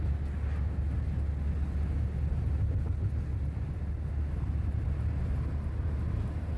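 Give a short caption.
Steady drone of a vehicle's engine and road noise from inside the cab while cruising at speed.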